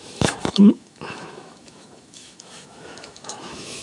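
A sharp click about half a second in, then a brief murmur from a man's voice close to the microphone, followed by faint soft breathing and rustling noises.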